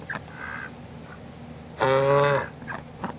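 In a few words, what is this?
goose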